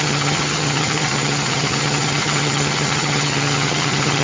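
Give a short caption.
Sawmill band saw slicing lengthwise through a bayur (wadang) log: a steady machine hum under the hiss of the blade in the wood.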